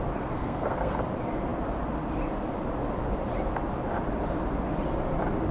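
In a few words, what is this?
distant engine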